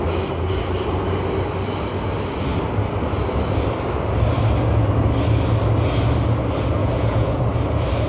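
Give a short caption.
Hong Kong MTR M-Train heard from inside the car while running through a tunnel: steady wheel-on-rail rumble.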